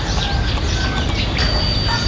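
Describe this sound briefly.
Birds chirping here and there.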